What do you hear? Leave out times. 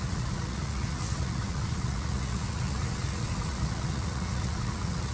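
An engine idling steadily: a low, even hum with a faint hiss above it.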